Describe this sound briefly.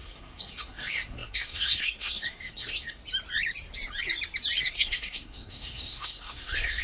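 Cockatiels calling in a cage: a dense stream of short, high chirps and whistles in bouts. These are their breeding-season mating calls.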